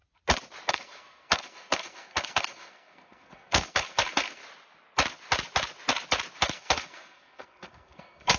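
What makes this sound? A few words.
pistol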